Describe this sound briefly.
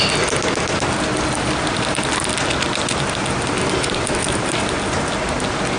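Pet rat chewing a moth held in its paws.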